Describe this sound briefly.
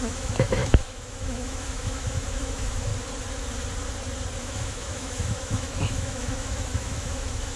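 Honey bees buzzing in a steady drone around a wild hive inside a hollow tree trunk, while the hive is worked by hand.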